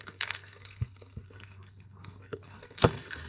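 Mouth sounds of drinking from a fountain-drink cup through a straw: small sips and swallows, with a sharp click about three seconds in.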